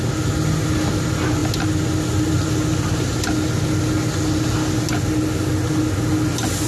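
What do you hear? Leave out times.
Scattered light clicks and ticks from a Mitsubishi 4D56 diesel engine being turned over slowly by hand at the crankshaft, over a steady mechanical hum.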